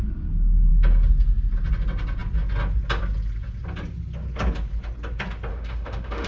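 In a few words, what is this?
car fender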